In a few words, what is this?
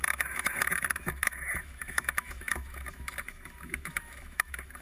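wind noise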